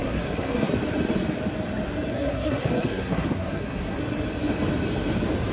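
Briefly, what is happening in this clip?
Freight train of high-sided open-top cars rolling past, its wheels clicking over the rail joints in a steady rumble that swells and eases.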